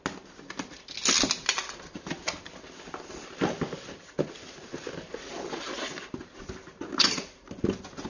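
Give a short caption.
Cardboard shipping box being opened.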